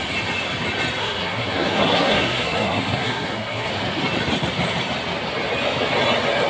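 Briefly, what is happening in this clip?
Passenger train coaches passing at speed, their wheels rattling on the track in a steady, loud clatter.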